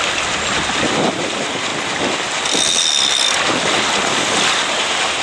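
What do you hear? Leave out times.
Wind blowing across the microphone over choppy water, with irregular splashes and lapping of small waves.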